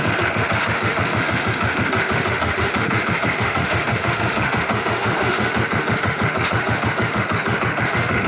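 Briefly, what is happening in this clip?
Fishing boat's engine running steadily under way, a fast even chugging.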